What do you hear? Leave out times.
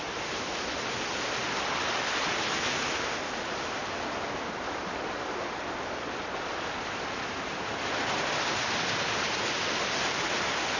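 Sea waves washing on a shore.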